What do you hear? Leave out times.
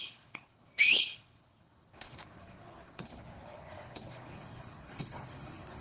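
Lovebird giving a long, very fast chattering trill.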